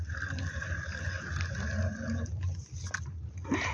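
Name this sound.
fishing reel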